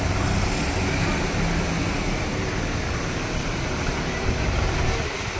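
Steady background noise of a busy indoor hall: an even hum with faint voices underneath.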